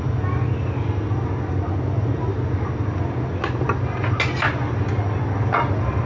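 A few sharp knocks and clicks of kitchen tools and apples being set down and picked up on a plastic cutting board, a cluster of them a little after the middle, over a steady low hum.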